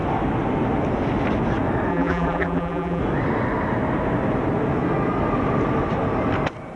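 Steady, dense crowd noise from a large audience, cut off abruptly about six seconds in.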